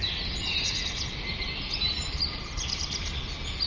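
Woodland ambience: birds chirping and calling, with short high chirps and little pitch glides over a steady background hiss.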